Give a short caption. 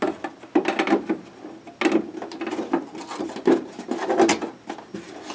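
Plastic hull panels of a large toy vehicle being handled and snapped into place: a run of clicks, knocks and scraping.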